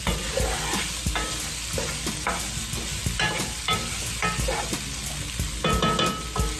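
Wooden spoon stirring diced potatoes and carrots sautéing on high heat in a pot, with irregular knocks of the spoon against the pot over a steady sizzle of frying. A louder cluster of knocks comes about six seconds in.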